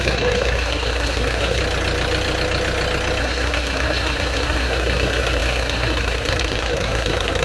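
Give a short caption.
Massey Ferguson tractor's diesel engine running steadily under load, belt-driving two tubewell pumps, with water gushing from the outlet pipes into a concrete tank.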